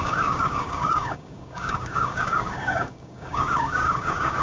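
Spinning reel being cranked to bring in a hooked fish: a whirring whine from the reel that wavers in pitch as the handle turns, stopping briefly twice when the cranking pauses.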